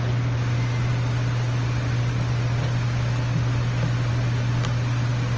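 Steady low hum with an even hiss under it, like a fan or room ventilation running. There is a faint click about four and a half seconds in.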